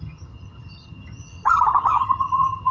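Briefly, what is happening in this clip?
Zebra dove cooing.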